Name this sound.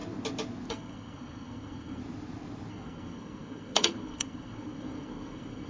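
insulation blower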